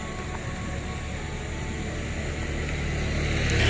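Road vehicle rumble that grows steadily louder, with a hiss of tyre noise rising near the end.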